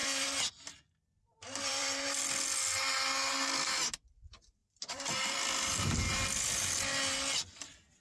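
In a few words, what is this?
coop door motor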